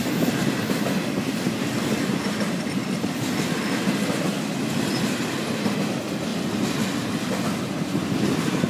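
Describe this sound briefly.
Double-stack intermodal well cars of a freight train rolling past: a steady rumble and rattle of steel wheels on rail.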